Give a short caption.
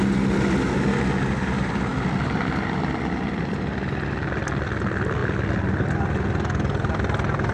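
Helicopter rotor and turbine noise: one helicopter fades away as it leaves.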